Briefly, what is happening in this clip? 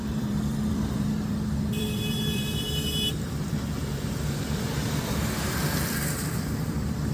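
Car cabin sound while driving on a highway: a steady engine drone and road rumble.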